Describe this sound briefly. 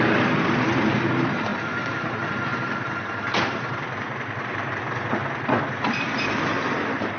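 A car's engine running amid street traffic noise.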